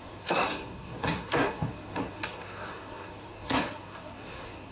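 A series of sharp clicks and knocks, about six in the first four seconds: small objects being set down on a counter and a room door being shut.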